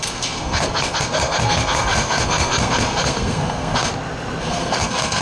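Airsoft guns firing in rapid bursts of sharp clicks, about five a second, over a steady low hum: a long burst from about half a second in, a single shot, then another burst near the end.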